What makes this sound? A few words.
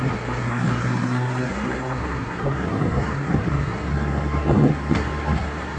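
truck engine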